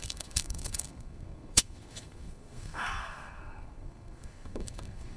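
Taps and clicks from hands working a small round metal tin, with one sharp crack about one and a half seconds in.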